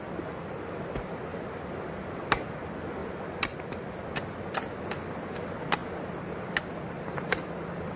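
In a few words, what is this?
hand tool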